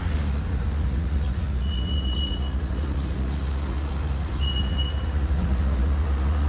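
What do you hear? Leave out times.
A vehicle engine running steadily.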